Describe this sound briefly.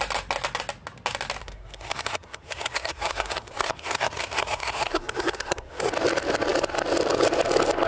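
Many glass marbles rolling and clattering down the grooves of a wooden wave slope and dropping into a plastic toy truck's bed, a dense continuous clatter.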